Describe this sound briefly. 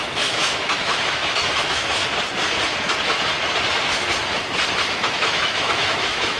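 Freight train of container wagons rolling past as it pulls out of a station, steel wheels clicking over the rail joints in a steady clatter over a rushing hiss.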